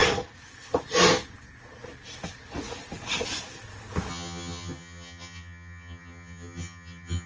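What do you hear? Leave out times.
Small steel Allen keys clinking and jingling against each other as a hand sorts through them on the mat, in the latter part. Two brief rustling handling noises come earlier.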